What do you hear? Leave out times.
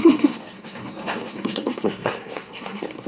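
Teacup Yorkshire terrier's vocal play noises and scuffling while play-fighting with a Bengal cat.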